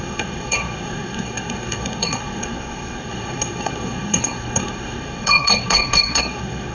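Spoon stirring sugar water in a drinking glass, clinking against the glass: scattered light clinks, then a quick run of five ringing clinks near the end, as the sugar is stirred to dissolve.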